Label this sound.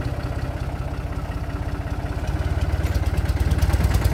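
tractor engine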